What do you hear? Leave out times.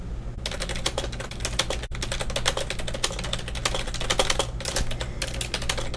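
Rapid typing on a computer keyboard.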